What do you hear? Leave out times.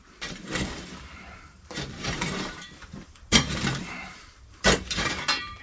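Metal shovel blade scraping and digging into packed, stony dirt and old cow manure.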